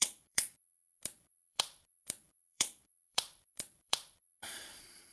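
A hand slapping a raw steak: about eleven sharp, wet slaps at an uneven pace, then a short hiss that fades away.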